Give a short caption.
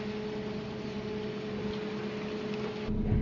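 Fishing boat's engine running with a steady hum.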